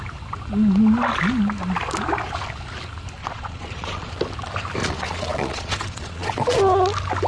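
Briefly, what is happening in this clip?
Bare feet and hands wading and stirring in shallow muddy water, with irregular splashes and squelches.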